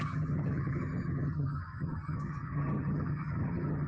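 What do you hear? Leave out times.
Road traffic on a multi-lane avenue: cars, pickups and a minibus driving by below.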